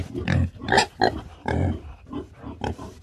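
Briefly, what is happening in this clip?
Farm animal calls.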